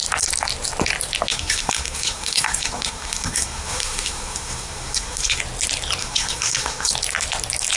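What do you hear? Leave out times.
A Pomeranian dog chewing mouthfuls of soft chicken dakgalbi, close up.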